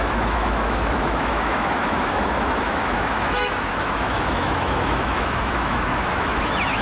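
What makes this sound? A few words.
siren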